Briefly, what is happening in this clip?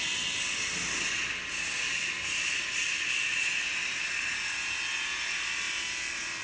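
Multi-layer mesh belt dryer running: its stainless steel mesh conveyor belts and drive give a continuous metallic running noise with high wavering whines.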